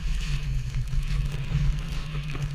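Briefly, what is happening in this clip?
Skis sliding through powder snow: a steady hiss with small crackles, over a low rumble of wind on the pole-mounted camera's microphone.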